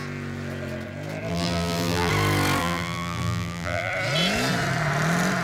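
A flock of sheep bleating, with wavering, overlapping calls. About three and a half seconds in, a motorcycle engine joins, revving with its pitch rising and falling several times.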